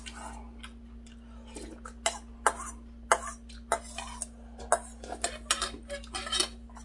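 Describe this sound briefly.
Metal spoon clinking and scraping against a stainless steel bowl in many irregular, sharp clinks as the last of the soup is scooped out.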